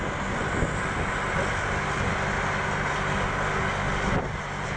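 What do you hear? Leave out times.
Moving bus heard from a passenger window: engine running under a steady rush of road and wind noise.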